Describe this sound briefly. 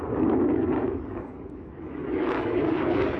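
Fighter jet's engine noise in a display flight, swelling and fading several times as the jet passes and turns.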